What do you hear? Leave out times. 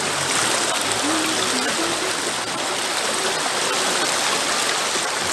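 Shallow rocky river flowing over stones: a steady murmuring rush of water.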